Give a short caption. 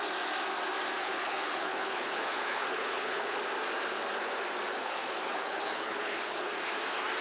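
A field of pro race trucks running laps together, their Chevrolet crate-motor V8s blending into one continuous drone. Several engine notes rise and fall as trucks come past and pull away.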